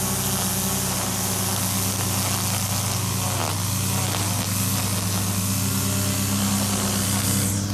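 A mower's Kawasaki engine running steadily at a constant speed, with a string trimmer buzzing over it.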